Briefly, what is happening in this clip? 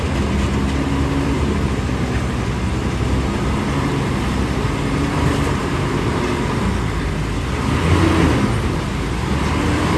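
Heavy Tata tipper trucks' diesel engines working as the trucks pull through deep mud.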